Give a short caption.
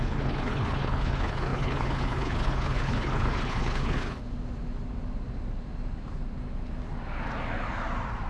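Truck engine running steadily while driving, with road noise.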